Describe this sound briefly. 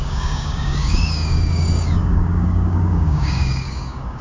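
A 2-inch FPV micro drone's brushless motors whine, the pitch rising and falling as the throttle changes, over a low rumble of wind on the onboard microphone.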